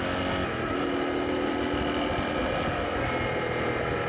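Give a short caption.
A small vehicle's motor running steadily while driving, with a constant high whine and a lower hum that drifts a little in pitch now and then.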